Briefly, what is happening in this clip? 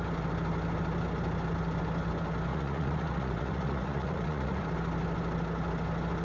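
Large harvest machinery running, combine harvesters and tractors, with a steady engine drone and a constant low hum.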